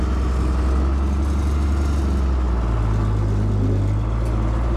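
Old farm tractor's engine running steadily as it is driven. About three seconds in, its low note shifts upward.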